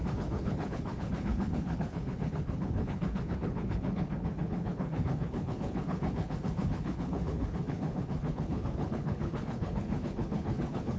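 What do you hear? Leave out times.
Passenger coach running along the track, a steady rumble of wheels on rail mixed with rushing air at an open window.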